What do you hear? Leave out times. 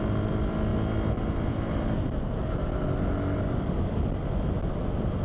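Benelli 150S single-cylinder four-stroke engine running steadily under way.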